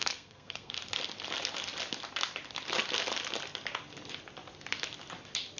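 Plastic bag of lettuce crinkling and crackling as it is pressed and squeezed to push the air out before it is sealed.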